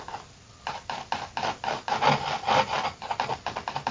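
Palette knife rubbing and scraping oil paint onto a canvas: a quick run of faint, short strokes starting about a second in.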